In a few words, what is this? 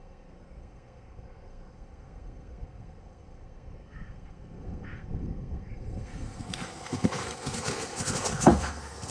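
horse hooves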